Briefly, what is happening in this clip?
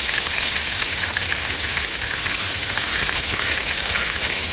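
Banga Mary fish frying in hot cooking oil in a pot, still on their first side: a steady, dense crackling sizzle.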